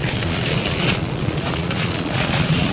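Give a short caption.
Dry leaf litter crunching and crackling under footsteps, over a steady low hum.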